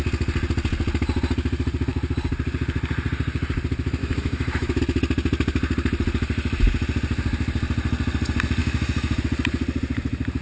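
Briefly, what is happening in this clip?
Yamaha Grizzly 550 ATV's single-cylinder engine running at low speed.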